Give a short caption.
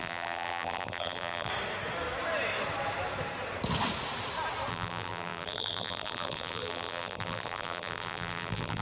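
Volleyballs being hit and bouncing on a hard indoor court floor, with scattered sharp smacks (a few louder ones), short high sneaker squeaks, and the indistinct chatter of many players.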